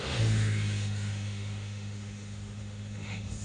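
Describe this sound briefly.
A motor vehicle passing on the road.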